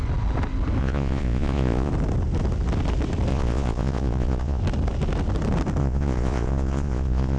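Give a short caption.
Heavy wind buffeting on the microphone over a Honda ST1100 Pan European's V4 engine running at road speed, its pitch rising and falling a few times with the throttle.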